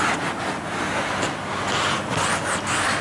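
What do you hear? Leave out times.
Marker pen writing on a whiteboard: a run of short rubbing strokes as the writer forms symbols.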